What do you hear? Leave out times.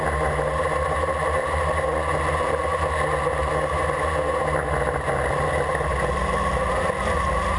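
Quadcopter's electric motors and propellers running in flight: a steady whine heard from the camera mounted on the craft itself.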